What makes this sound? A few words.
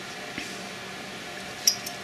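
metal pins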